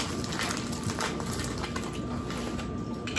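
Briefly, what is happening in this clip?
Aluminium foil crinkling and crackling as it is folded and crumpled by hand to wrap up food.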